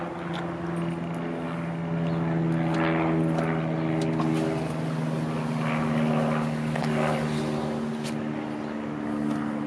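A steady engine drone, with a few swells of passing traffic noise.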